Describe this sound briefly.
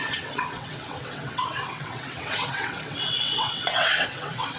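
Battered cauliflower pieces deep-frying in hot oil in a kadai, a steady sizzle, with scattered clinks and taps of a steel slotted spoon against the pan as the fried pieces are scooped out.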